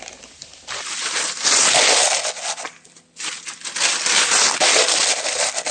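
Wet newspaper being crumpled and pushed down into an earthenware jar by gloved hands: rustling in several spells, with a brief lull about two and a half seconds in.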